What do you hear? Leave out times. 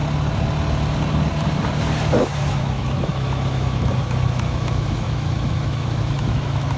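ATV (quad bike) engine running steadily under way across rough ground, with a few sharp knocks along the way.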